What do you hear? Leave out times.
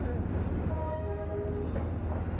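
Vietnamese passenger train moving out of the station: a steady low rumble.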